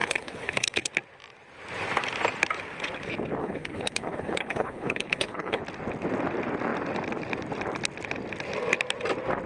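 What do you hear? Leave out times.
Cyclocross bike ridden hard over rough ground.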